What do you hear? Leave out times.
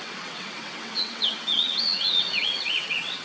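Oriental magpie-robin singing.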